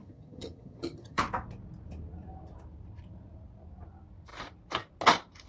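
Small metal parts clicking and tapping as they are handled and fitted by hand at the bearing of a compressor housing. The clicks are scattered, one louder near a second in, then a quick cluster of sharper clicks near the end.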